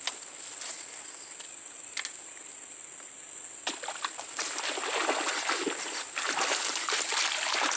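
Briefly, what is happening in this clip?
Steady high-pitched insect drone, with a few sharp clicks.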